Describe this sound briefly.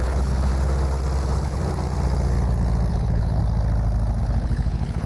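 Propeller engine of a light ski-equipped bush plane running at full power close by as it heads off for takeoff, with the rush of its prop blast.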